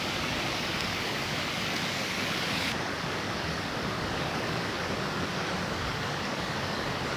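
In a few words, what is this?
stream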